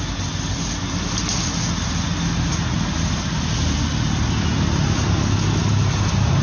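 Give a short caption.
A motor engine running with a steady low rumble that slowly grows louder.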